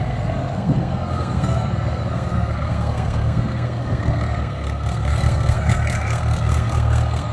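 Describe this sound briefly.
Diesel engines of two Mahindra tractors running steadily under load as one tows the other, a Mahindra 575 DI hitched to a loaded trolley, by chain through mud.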